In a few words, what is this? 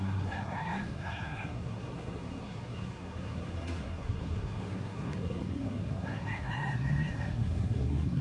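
rooster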